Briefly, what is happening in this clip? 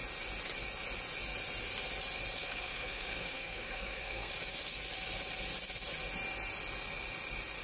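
Wood lathe running steadily with a bowl spinning on it, a steady motor whine throughout.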